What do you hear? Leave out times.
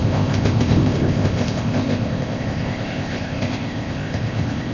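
Freight train cars rolling past: a steady rumble of steel wheels on rail, with the wheels clicking over the rail joints.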